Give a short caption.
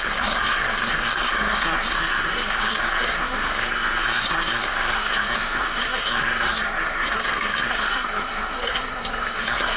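An upstairs washing machine running, heard through the ceiling as a steady machine noise and vibration that shakes the bedroom light fitting.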